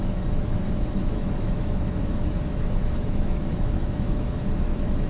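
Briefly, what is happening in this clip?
Steady background rumble and hiss with a constant hum, unchanging throughout, with no distinct strokes or knocks standing out.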